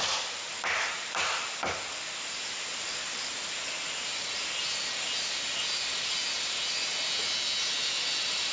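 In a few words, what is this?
tool strikes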